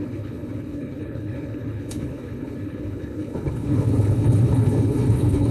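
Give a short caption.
Gas furnace start-up.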